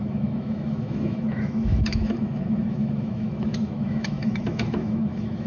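Scattered metallic clicks and clinks of a hand wrench working a tight engine-mount bolt, trying to break it free, over a steady low hum.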